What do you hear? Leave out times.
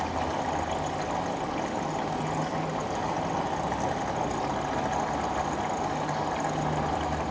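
Steady machine hum with a hiss.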